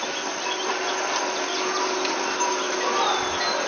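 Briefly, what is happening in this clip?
Steady, high-pitched drone of an insect chorus, such as crickets or cicadas, holding at one pitch without a break.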